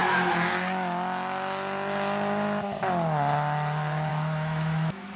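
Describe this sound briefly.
A small rally car of the up-to-1400 cc class runs hard on a tarmac stage. Its engine revs rise and drop through gear changes, with a spell of tyre noise as it swings through the bend.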